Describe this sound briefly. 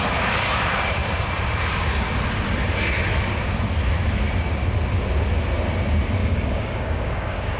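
Airbus A320-214's twin CFM56-5B turbofans spooling up to takeoff thrust.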